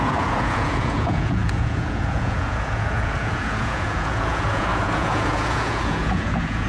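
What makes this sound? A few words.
siren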